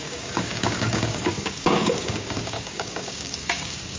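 Cookware and utensils being handled on a gas hob: scattered knocks and clinks over a faint steady hiss, with a sharp knock about one and a half seconds in and a quick cluster near the end.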